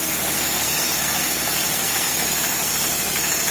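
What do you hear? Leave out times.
2009 Cummins ISB 6.7-litre inline-six turbodiesel running steadily on a test run.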